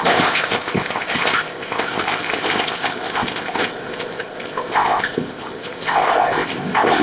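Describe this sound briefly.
Shallow stream water trickling, broken by irregular splashes and sloshes as a woven bamboo fish trap is pushed into and lifted out of the water and hands grab at a fish in the shallows.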